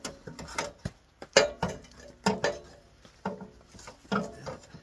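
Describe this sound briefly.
Steel muffler of a 2022 Subaru Outback Wilderness being shifted back into place: a string of irregular metallic knocks and clanks as it is worked onto its rubber hanger bushings and lined up with the exhaust pipe.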